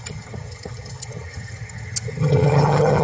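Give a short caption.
Scuba diver's breathing through a regulator underwater.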